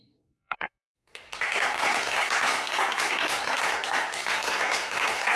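A short click about half a second in, then clapping and applause from a crowd that runs on steadily.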